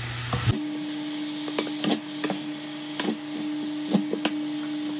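Stir-fry sizzling in a nonstick wok as shredded carrot, vegetables and pork are tossed with wooden chopsticks. Several light taps of the utensils on the pan are heard, and a steady hum starts about a second in.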